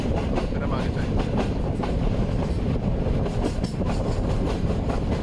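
Passenger coach of a moving express train, heard from beside the coach's side: a loud, steady running rumble with a continual clatter of wheels over the rails.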